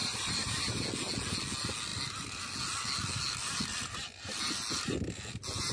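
A Daiwa 600H conventional trolling reel being cranked hard against a hooked fish, its gears and ratchet clicking rapidly and unevenly, over a steady hiss of wind and sea.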